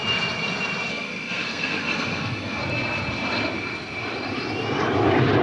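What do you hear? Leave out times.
An F-16AM's Pratt & Whitney F100 jet engine during a display.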